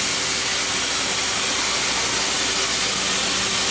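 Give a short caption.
Guild International MEL laser coil-joining welder running.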